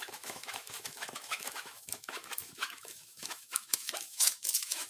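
Diamond-painting canvas with its plastic cover film being rolled up by hand: quick irregular crinkling and crackling of the film.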